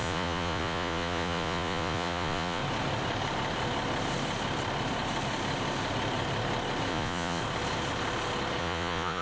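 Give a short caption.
Heavy truck engine idling steadily.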